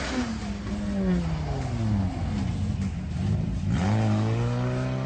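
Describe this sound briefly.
Drift car's engine revving hard as it slides through, its pitch rising, falling away.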